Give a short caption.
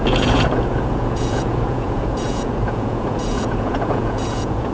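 Toyota 4x4 driving on a dirt road, heard from inside the cab: a steady engine drone and road rumble.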